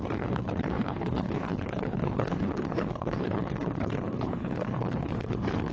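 Motorboat running at speed, its engine and hull noise mixed with heavy wind buffeting on the microphone.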